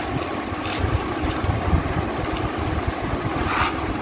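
Steady low rumbling background noise, with a few brief rustles as small cardboard sparkler boxes are handled, about a second in and again near the end.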